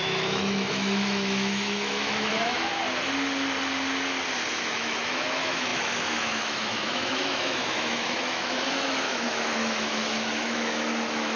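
John Deere pro stock pulling tractor's turbocharged diesel engine running flat out under heavy load as it drags the weight-transfer sled. The engine note wavers up and down as it pulls, and a high whine climbs in pitch about half a second in.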